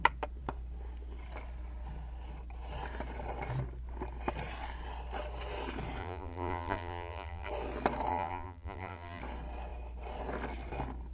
Matchbox car
creak, squeaking, children, squeaky, creaky, squeak, car, wheel, toy, matchbox-car